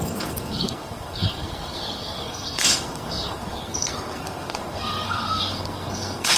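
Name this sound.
air rifle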